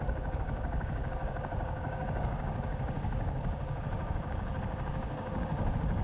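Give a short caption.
Suzuki GrassTracker BigBoy's air-cooled single-cylinder engine running steadily while the motorcycle is ridden, a dense, steady rumble.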